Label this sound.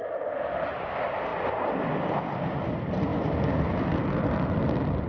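jet aircraft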